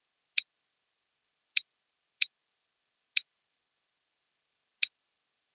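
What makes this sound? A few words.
mouse click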